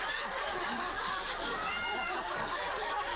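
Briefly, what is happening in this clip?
Theatre audience laughing, many voices at once with chuckles and snickers overlapping.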